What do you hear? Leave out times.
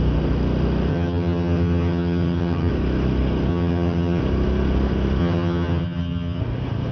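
Motorcycle engine running as the bike rides along, its note rising and falling with the throttle.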